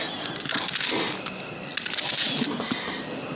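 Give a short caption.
Onions being cut by hand with a knife over a metal bowl.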